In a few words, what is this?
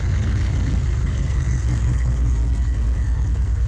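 car engine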